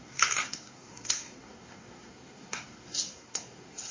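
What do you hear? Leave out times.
Snow crab legs being eaten: an irregular run of sharp, short crunching clicks and cracks, about nine of them, as the shells are worked open and the meat is picked and sucked out.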